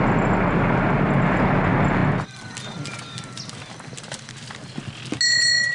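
Car driving on a gravel dirt road: a loud, steady rush of tyre and road noise that cuts off about two and a half seconds in. Then goats moving about in a pen, with scattered small clicks and a steady high tone for about a second near the end.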